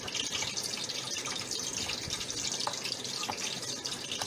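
Hands kneading a soft mashed-potato and rice-flour dough in a glass bowl: a steady moist squishing with a few light clicks.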